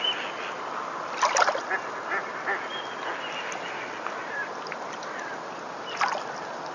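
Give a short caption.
Small waves washing and splashing against shore rocks.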